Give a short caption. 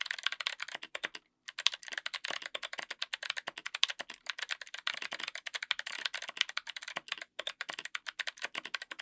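Fast, continuous typing on a mechanical keyboard with Kailh BOX Summer clicky switches under SA-profile ABS keycaps, on an FR4 plate in an aluminum case: dense, crisp clicky keystrokes.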